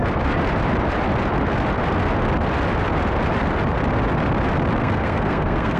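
Strong wind blowing across a phone's microphone high on a tower rooftop, a steady loud rush with no pauses.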